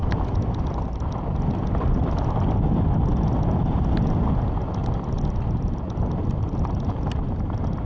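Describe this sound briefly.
Wind rushing over an action camera's microphone together with mountain bike tyres rolling over loose gravel and dirt on a descent.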